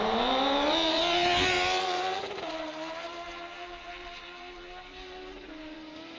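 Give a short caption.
Drag-racing engines at full throttle: sport motorcycles launching and accelerating hard, their pitch climbing and dropping with each gear change, in three loud bursts with quieter engine running between.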